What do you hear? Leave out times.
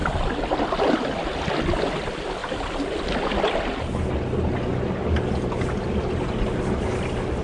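Water rushing and splashing along the hull of a small wooden sailing canoe under sail in choppy water, with wind on the microphone.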